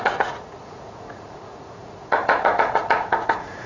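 Chalk tapping against a blackboard while dashed lines are drawn: a few quick taps at the start, then a run of about ten rapid taps from about two seconds in.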